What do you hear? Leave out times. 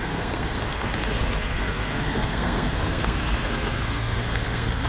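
Steady hiss of heavy rain, with the low rumble of passenger coaches rolling past on the rails.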